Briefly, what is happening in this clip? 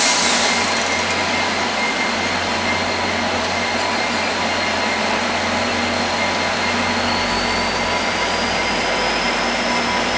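Two VIA Rail F40PH-2 diesel locomotives hauling a long passenger train slowly out of the station, their engines running steadily with a whine.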